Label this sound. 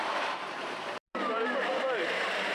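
race car engine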